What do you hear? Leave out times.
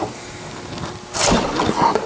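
Bench chisel pushed by hand through wood, paring the floor of a half-blind dovetail socket level: a few short, sharp cutting sounds.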